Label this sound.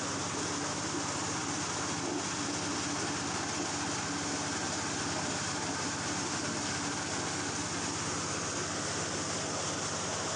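corn sheller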